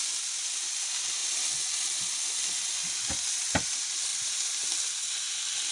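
Beef hamburger patties topped with cheese frying on a ridged grill pan over a portable gas stove: a steady sizzle of hot fat, with two sharp pops a little past halfway.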